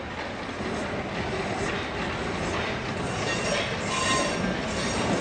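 Small steam tank locomotive rolling slowly forward with one passenger car, getting louder as it comes closer. Its wheels squeal on the curved track for a moment about three and a half to four and a half seconds in.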